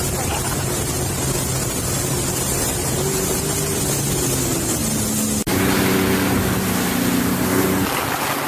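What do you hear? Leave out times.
Jet ski engine running at speed, its pitch shifting with the throttle, over rushing water and wind on the microphone.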